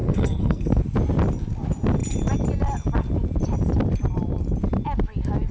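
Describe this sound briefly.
Indistinct voices with repeated clicks and knocks.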